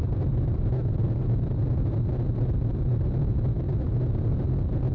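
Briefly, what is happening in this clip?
Steady, loud low rumble that does not change, with a weaker hiss above it.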